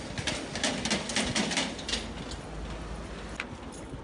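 A rapid, irregular run of sharp clicks or taps, about four or five a second, through the first two seconds, fading into a low rumble with one more click near the end.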